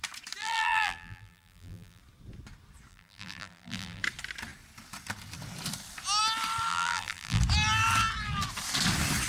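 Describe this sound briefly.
Skateboard rolling on concrete with repeated clacks and knocks of the board.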